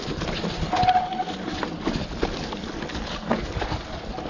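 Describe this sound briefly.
Mountain bike riding over a leaf-covered singletrack: tyres crunching over leaves and stones, with frequent clatter and knocks from the bike over bumps and wind noise on the microphone.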